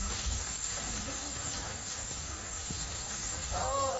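Hoofbeats of a ridden horse walking on grass and dirt, soft and irregular. A brief voice comes in near the end.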